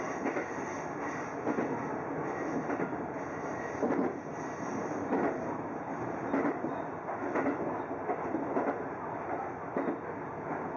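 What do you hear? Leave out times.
Inside the cab of a KiHa 200 diesel railcar under way: the steady drone of its diesel engine and running gear, with the repeated clickety-clack of the wheels passing over rail joints.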